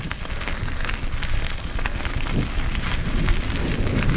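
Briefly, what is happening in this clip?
Mountain bike tyres crunching and crackling over a loose gravel trail during a fast descent, with scattered sharp ticks from stones.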